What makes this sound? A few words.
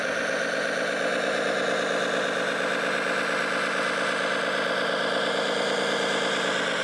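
RC tractor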